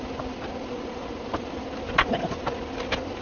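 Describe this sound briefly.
Chef's knife chopping through baked granola bars onto a plastic cutting board.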